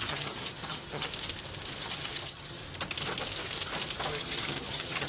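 Heavy rain hitting a car's windscreen and body during a severe thunderstorm, a loud dense patter of many sharp hits.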